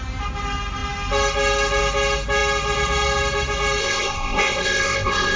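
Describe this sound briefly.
Truck air horns sounding a multi-note chord in three long blasts.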